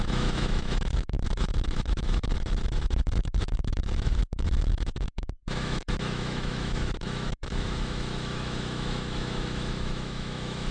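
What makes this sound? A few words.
engine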